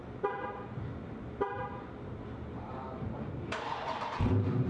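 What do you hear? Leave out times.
Two short beeps.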